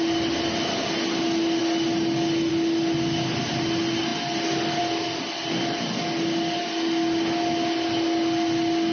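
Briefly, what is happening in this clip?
Ship's machinery in a thruster compartment running continuously: a loud, steady drone with several constant whining tones on top that never change pitch.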